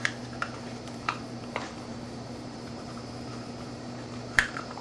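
Light clicks and taps of a throttle-cable cover being fitted back onto a motorcycle fuel-injection throttle body: a few small ticks in the first two seconds and a sharper click near the end, over a steady low hum.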